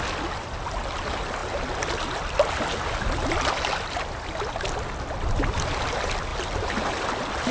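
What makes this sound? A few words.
water lapping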